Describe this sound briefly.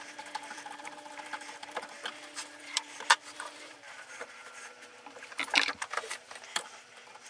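Screwdriver turning a worm-drive hose clamp to loosen it on a rubber exhaust hose: a quick, uneven run of small metallic clicks and scrapes. A faint steady hum runs underneath.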